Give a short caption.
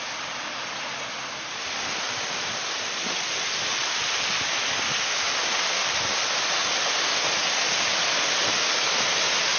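Small woodland stream spilling over a rock ledge in a little waterfall hung with icicles: a steady rush of running water.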